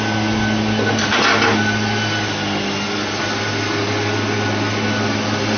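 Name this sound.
machine hum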